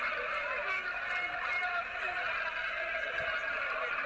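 Steady background murmur of distant voices in the open-air ground ambience, with no single loud event.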